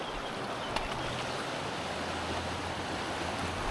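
Water of the Narcea river flowing, a steady rushing noise, with a small knock about a second in.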